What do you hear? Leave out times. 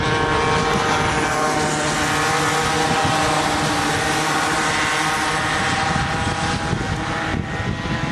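Several kid karts' small two-stroke engines buzzing as they race around the track, overlapping, their pitch rising and falling as they speed up and ease off.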